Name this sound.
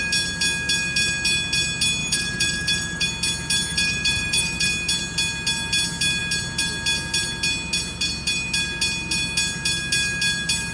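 crossing bell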